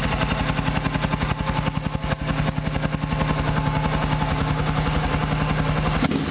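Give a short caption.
2006 Husqvarna TE 610's single-cylinder four-stroke engine running through a LeoVince aftermarket exhaust while warming up.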